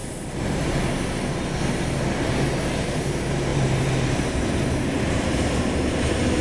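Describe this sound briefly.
Jet airliner engine noise on an airport apron.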